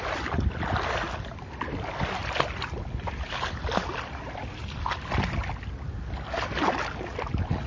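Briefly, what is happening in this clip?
Wind buffeting the microphone with an uneven low rumble, mixed with irregular rustling and handling noises.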